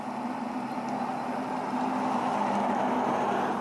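BMW i4 M50 electric car driving by: tyre noise with a steady low hum, gradually growing louder as the car comes nearer.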